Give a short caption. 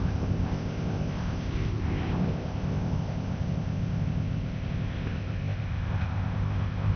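Motorcycle engine pulling the bike along a road, its revs climbing slowly and dropping at each gear change, several times over, with steady wind and road noise.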